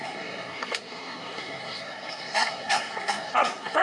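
Dog giving a quick run of short, sharp barks starting about two and a half seconds in, the last two loudest.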